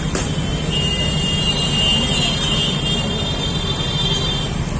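Steady low rumble of road traffic, with a metal spatula clicking against a flat steel griddle about half a second in. A high, slightly wavering whine sounds over it for a few seconds in the middle.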